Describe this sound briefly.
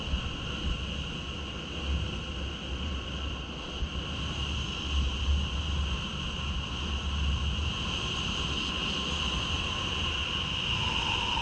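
Wind rushing steadily over a head-mounted action camera's microphone during a fast speedriding descent on skis, with an uneven low buffeting rumble.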